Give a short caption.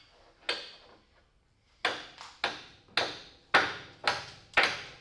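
Hand sledge striking steel on a seized engine mount bolt at the truck's frame.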